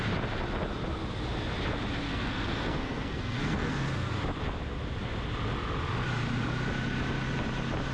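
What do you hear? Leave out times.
Rusi Cyclone 400S motorcycle engine running while ridden, its note rising and falling with the throttle.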